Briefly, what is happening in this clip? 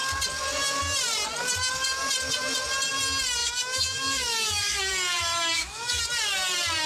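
Electric hand planer running along a wooden door frame, its motor whine dropping in pitch as it cuts and rising again as it frees up, several times over.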